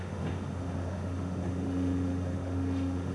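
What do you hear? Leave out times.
Small bird chirping.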